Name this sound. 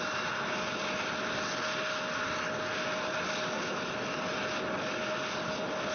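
jet engine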